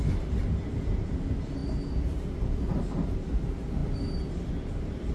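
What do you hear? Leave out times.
Pittsburgh Red Line light-rail car in motion, heard from inside the car: a steady low rumble of wheels on rail and running gear.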